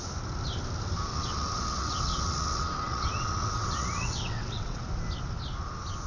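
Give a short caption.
Brood X periodical cicadas singing: a steady high chorus.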